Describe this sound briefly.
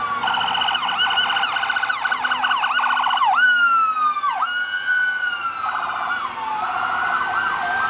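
Fire truck and emergency vehicle sirens sounding together, several overlapping wails and fast yelps.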